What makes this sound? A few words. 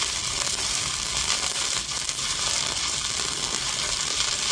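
welding arc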